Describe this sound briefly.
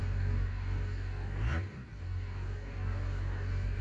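Warm 12-valve Cummins 5.9 L inline-six diesel idling steadily.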